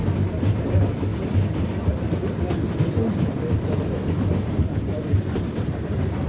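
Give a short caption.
Narrow-gauge railway coach of the Furka cog steam railway rolling along the track, heard from an open window as a loud, steady rumble scattered with small clicks.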